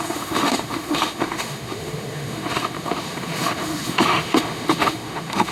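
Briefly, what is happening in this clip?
Handling noise from a camera being moved by hand: low rustling with scattered sharp clicks.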